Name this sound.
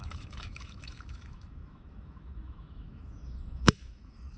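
pouring liquid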